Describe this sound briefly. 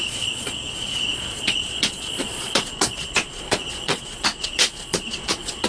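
Hands kneading and pressing a stiff flour dough in a bowl: a run of soft squishes and pats.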